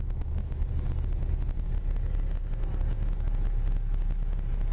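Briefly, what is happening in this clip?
Gillig transit bus under way, heard from inside the passenger cabin.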